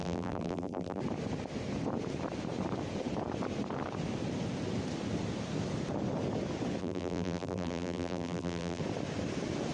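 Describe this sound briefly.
Sea surf breaking and washing up the beach in a steady roar, with wind buffeting the microphone.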